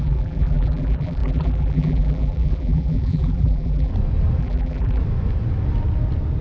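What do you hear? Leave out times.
Wind buffeting the microphone at riding speed, a steady low rumble, with three vehicles going by.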